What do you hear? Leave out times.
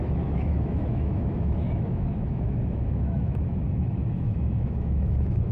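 Thalys high-speed train running at speed, heard from inside the carriage: a loud, steady low rumble.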